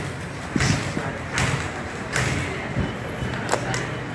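Boxing gloves landing punches during sparring: about six sharp thuds, roughly one a second, the first the loudest.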